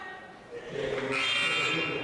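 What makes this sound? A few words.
horn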